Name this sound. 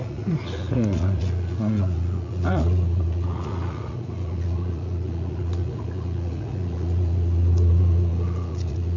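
rumble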